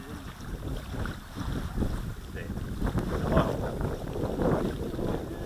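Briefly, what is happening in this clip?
Wind buffeting the microphone in a gusty, uneven rumble, with faint voices in the background.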